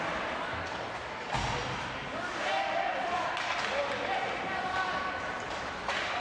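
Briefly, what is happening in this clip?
Ice hockey game in an arena: people talking near the microphone over the sharp knocks and thuds of pucks, sticks and boards.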